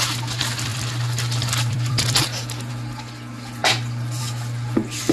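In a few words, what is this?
rolling pin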